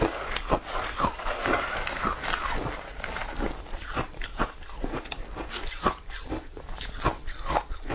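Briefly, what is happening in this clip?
Matcha shaved ice being bitten and chewed by mouthful: a rapid, continuous crunching crackle of ice breaking between the teeth.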